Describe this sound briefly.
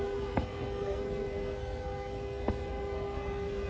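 Fireworks going off.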